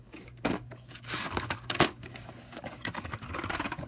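A VHS tape case being handled: a few sharp plastic clicks and knocks, the loudest about two seconds in, with stretches of rustling and crinkling between them.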